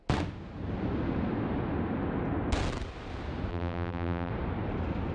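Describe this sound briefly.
Explosive demolition of a tall steel gasholder tower.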